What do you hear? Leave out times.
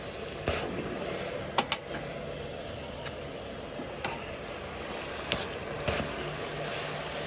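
Stainless steel tongs and spatula swished and knocked about in a bucket of soapy water.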